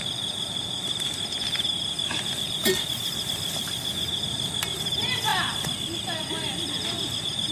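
Steady high-pitched insect chorus, a pulsing buzz with no break. About two and a half seconds in come two light knocks from a machete striking a green coconut's husk.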